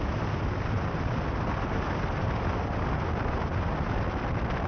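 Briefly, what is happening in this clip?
Steady rushing noise of a moving vehicle: road and wind noise, with wind rumbling on the microphone.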